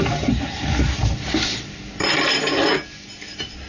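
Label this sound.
hacksaw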